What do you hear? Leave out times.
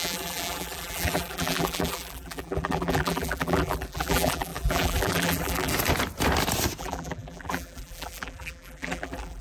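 Granular succulent potting mix poured from a plastic bag into a plastic tub: a dense rattling hiss of grit, mixed with the bag crinkling.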